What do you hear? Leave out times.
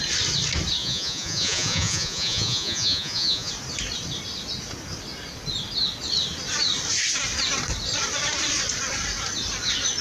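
Small birds chirping and twittering continually, faint, with a few sharp clicks now and then.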